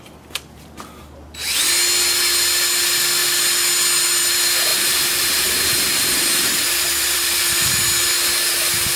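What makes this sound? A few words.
power tool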